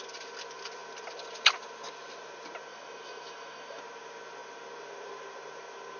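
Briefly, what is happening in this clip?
A motorized line-spooling machine runs steadily, winding braided fishing line onto an Avet HX Raptor conventional reel, as a constant hum of several steady tones.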